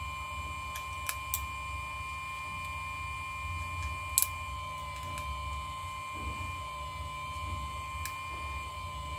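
A few small, sharp clicks of metal tweezers against the iPhone's frame and internal parts, the loudest about four seconds in, over a steady faint electrical hum with a thin high whine.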